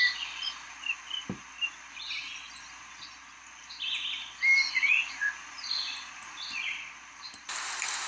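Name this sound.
songbird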